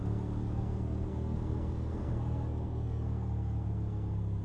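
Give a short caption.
Ducati Monster 620's air-cooled L-twin engine running under way, its note rising and falling many times as the throttle opens and closes and the gears change.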